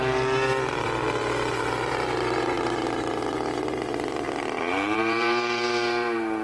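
Gas engine of a Great Planes U-Can-Do radio-controlled airplane in flight, running steadily; its pitch falls about a second in, then swings up again about five seconds in and holds.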